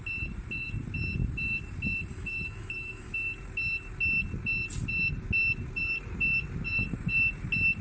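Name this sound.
forklift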